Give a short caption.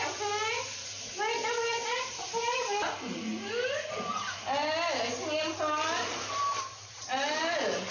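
Mostly a person's voice talking steadily in a small tiled room, with a steady low hum underneath.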